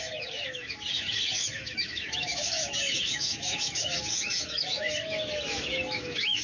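Many caged birds chirping and chattering without pause, with doves cooing underneath in short, low, repeated notes.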